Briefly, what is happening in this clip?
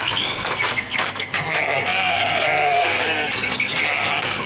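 A flock of sheep bleating, many calls of different pitch overlapping one another, over a low steady hum.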